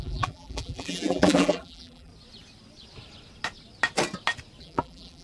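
A mason's trowel knocking on fired clay brick, several sharp separate taps in the second half as a brick is chopped and trimmed to fit. Before them, about a second in, comes a short rough scraping, the loudest sound.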